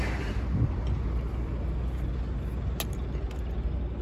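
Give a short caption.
A pair of high-heeled mule sandals dropped onto an asphalt road.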